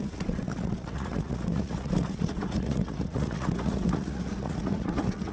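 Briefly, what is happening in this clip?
Wind buffeting the camera microphone over the rumble of a fat-tire electric mountain bike riding a dirt trail, with frequent small rattles and knocks from the bike over the bumps.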